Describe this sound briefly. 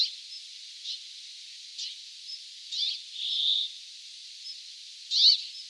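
Brambling calling: many short, sharp call notes at uneven intervals.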